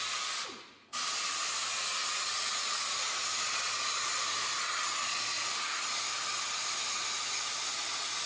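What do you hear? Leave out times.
Angle grinder with a sanding disc working the edge of a curved aluminium part.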